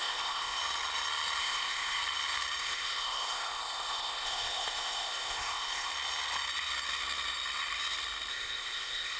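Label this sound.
angle grinder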